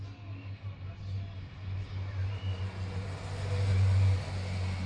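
Police motorcycles approaching along the road, the nearer one riding past close by. Its engine and tyre noise build to a peak about four seconds in, then ease off.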